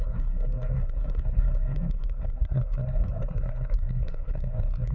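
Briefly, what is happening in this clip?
Bicycle rolling steadily along a gravel path: a continuous low rumble of tyres on loose gravel and wind on the bike-mounted microphone.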